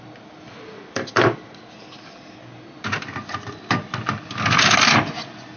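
Hard plastic clicks and knocks as an HP 88A toner cartridge is handled and pushed into an HP LaserJet P1108's cartridge bay. One sharp knock comes about one and a half seconds in, then a run of clicks, with the loudest burst of sliding and knocking about five seconds in.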